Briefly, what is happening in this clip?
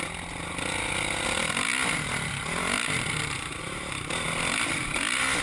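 Dirt bike engine revving up and down as it rides a rough dirt trail, heard from a helmet camera.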